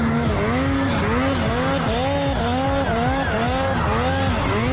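Snowmobile engine revving up and falling back over and over, about twice a second, as the sled is ridden on edge through deep powder.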